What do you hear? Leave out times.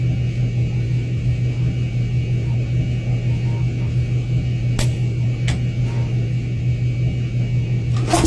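Steady low hum and hiss of an airliner's cabin ventilation.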